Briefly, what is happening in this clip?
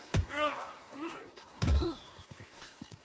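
Sharp hard taps and knocks on a glass tabletop from a crow pecking at it, with several short, arched, pitched calls from the crow in between.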